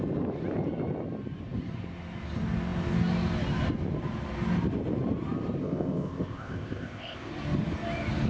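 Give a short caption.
Indistinct voices that no words can be made out of, over a steady low rumble: general showground background noise.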